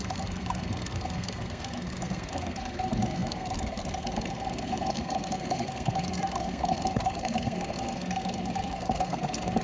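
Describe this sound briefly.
Hamster running in a plastic exercise wheel: the wheel spins with a faint steady whir, with light scattered ticks and rattles.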